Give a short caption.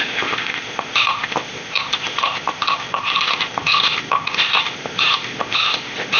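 Hook knife scooping out the bowl of a green sycamore belt cup.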